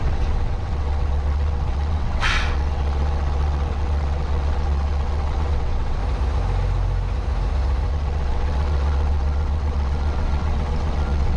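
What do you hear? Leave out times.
Rollback wrecker's engine running with a heavy, steady low rumble as the truck moves with a lathe on its bed.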